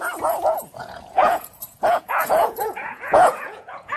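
Small dogs barking in a rapid string of short, high yaps, more than a dozen barks in quick succession.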